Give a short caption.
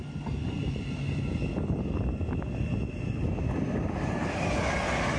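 Great Northern Class 717 electric train running along the platform, its wheels clicking over the rail joints.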